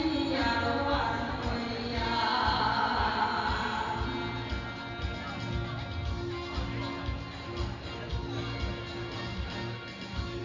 土坂集會所, Daren Township - before a traditional tribal wedding
A dance before a traditional tribal wedding, Paiwan people, Many people participate in dancing
Taitung County, Daren Township, 東68鄉道70號, April 2018